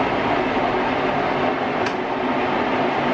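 Wasino 550 lathe running with its chuck spinning: a steady machine hum. There is a sharp click about halfway through and another just before the end, where the running sound begins to fall away.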